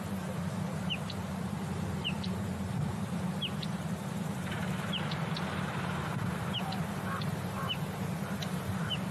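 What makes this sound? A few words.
bird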